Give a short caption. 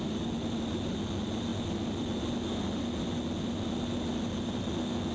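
Light airplane's engine and propeller droning steadily at a constant pitch in cruise, mixed with wind noise.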